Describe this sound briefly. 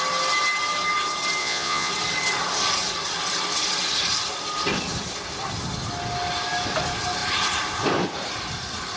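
Steam locomotive pulling away from a halt.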